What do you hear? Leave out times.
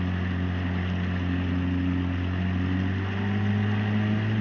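1960 Evinrude 5.5 hp Fisherman two-cylinder two-stroke outboard motor running under way.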